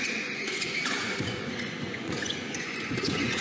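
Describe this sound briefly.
Badminton rally: repeated sharp racket strikes on the shuttlecock, mixed with players' footfalls and lunges on the court mat.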